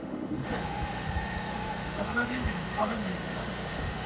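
A steady engine-like hum with faint voices talking in the background.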